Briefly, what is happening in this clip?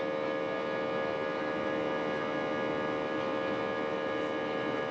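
Airbus A320's IAE V2500 turbofan heard from inside the cabin during the climb: a steady drone with several held tones over a rushing noise.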